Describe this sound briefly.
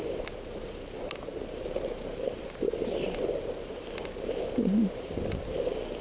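Footsteps through tall grass.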